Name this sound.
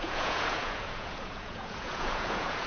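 ocean waves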